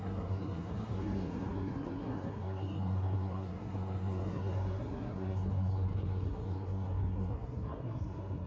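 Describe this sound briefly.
EF81 electric locomotive hauling a rake of unpowered E235-series cars slowly past at departure.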